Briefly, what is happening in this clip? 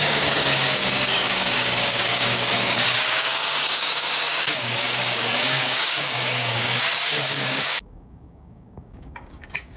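A few sharp metal clanks and knocks.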